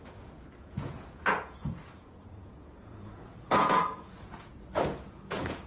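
A handful of short, irregular knocks and clatters of objects being handled, the loudest about three and a half seconds in.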